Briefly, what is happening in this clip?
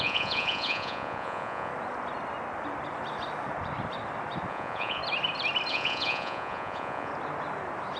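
Carolina wren singing.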